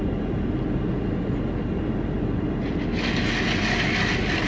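Steady low rumble inside a stopped car. About three seconds in, a hiss joins it for about two seconds.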